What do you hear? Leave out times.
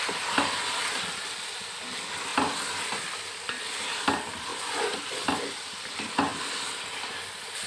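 Chicken and capsicum sizzling in a metal pot over a high flame as the water is fried off, while a wooden spatula stirs, scraping and knocking against the pot.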